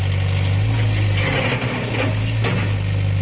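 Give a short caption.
Case backhoe loader's diesel engine running steadily under load as its boom breaks into a brick building.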